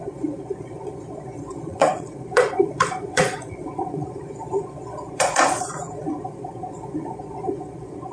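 Wooden spatula knocking against a large cooking pan while tossing spaghetti with vegetables. There are four sharp knocks about one and a half seconds in, a louder double knock a little past the middle, and one more near the end.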